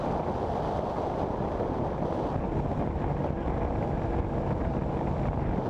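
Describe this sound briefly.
Late Model Stock race car's V8 engine running on track, heard from on board over heavy wind and road noise.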